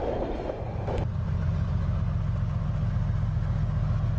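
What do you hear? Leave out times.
Freight train's steel hopper wagons rolling past, a continuous rumble and rattle of wheels on rail.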